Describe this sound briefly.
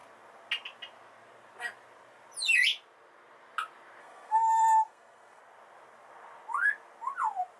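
African grey parrot whistling and clicking.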